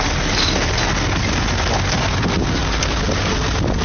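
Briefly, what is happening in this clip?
Wind buffeting the microphone over the steady low rumble of a vehicle moving along a dirt track.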